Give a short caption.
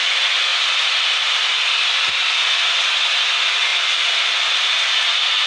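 A long model freight train, hauled by two model AC6000 diesel locomotives, climbing a wooden helix: a steady rolling hiss of many metal wheels on the rails.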